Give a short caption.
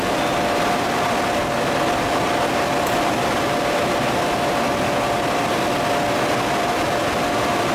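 ED76 electric locomotive standing at the head of a freight train with its onboard equipment running: a steady drone with a thin, steady whine held over it.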